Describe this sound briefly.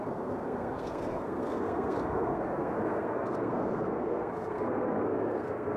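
Four GEnx-2B jet engines of a Boeing 747-8 Freighter on landing approach, heard as the aircraft passes low and close.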